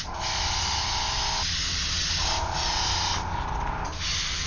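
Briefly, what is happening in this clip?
Airbrush spraying a thin paint wash: a hiss of air and paint that comes and goes in several bursts as the trigger is worked, with a steady tone under each burst.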